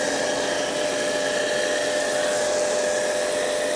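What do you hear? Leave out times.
Pressure washer spraying snow foam through a foam lance onto a car wheel.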